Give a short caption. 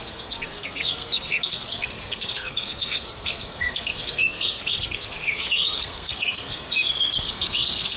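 Many small birds chirping and singing together.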